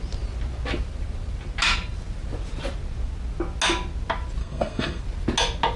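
Click-type torque wrench tightening main bearing cap bolts to a first-pass 50 ft-lb: three sharp clicks about two seconds apart as the wrench breaks over at its set torque, with fainter ratchet ticks between.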